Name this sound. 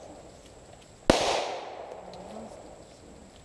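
pistol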